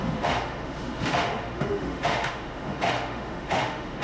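A series of sharp knocks or taps, roughly one every three-quarters of a second.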